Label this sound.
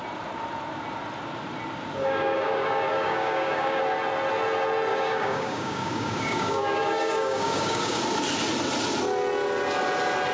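freight train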